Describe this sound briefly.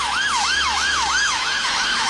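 Emergency vehicle sirens from a Metropolitan Police BMW 530d and a London Ambulance Service Skoda Octavia responding.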